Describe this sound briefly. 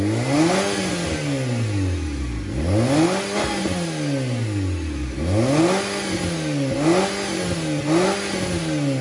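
Nissan X-Trail's four-cylinder engine heard through an aftermarket cat-back exhaust with quad tips, revved at standstill in repeated blips.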